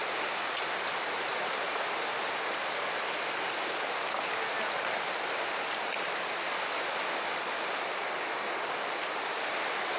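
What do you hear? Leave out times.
Fast-flowing river water rushing steadily past the bank.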